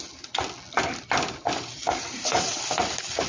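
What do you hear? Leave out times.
A utensil mashing and stirring roasted cherry tomatoes and feta into a paste in a baking dish.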